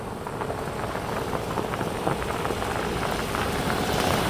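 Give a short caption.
Subaru Outback wagon rolling slowly along a dirt track, its tyres crunching and crackling over gravel and dry grass, growing steadily louder as it draws near.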